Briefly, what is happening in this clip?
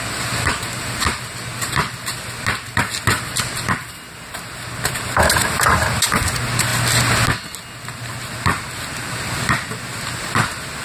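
A basketball bounced on a concrete driveway as it is dribbled.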